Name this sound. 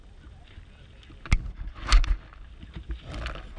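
sheep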